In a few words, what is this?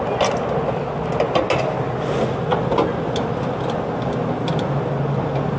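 screwdriver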